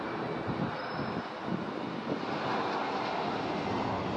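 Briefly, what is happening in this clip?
Twin-engine jet airliner rolling along the runway.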